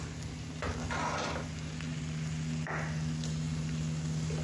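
A metal utensil scraping and tapping against a small frying pan of fried eggs, a handful of separate knocks and short scrapes, over a steady low hum.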